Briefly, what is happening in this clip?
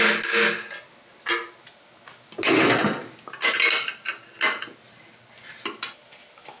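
Wrench and loose steel engine parts clinking and clanking as bolts and brackets are worked off a tractor's alternator and fan: an irregular string of sharp metallic knocks, several with a short ring.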